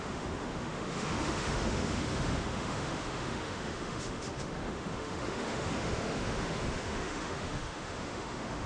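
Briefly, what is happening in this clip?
Small surf breaking and washing up a sandy beach.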